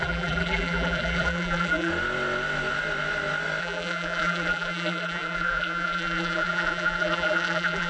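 Mega mud truck's engine running hard at high revs, heard loud and steady from inside the cab, with a steady high whine over it.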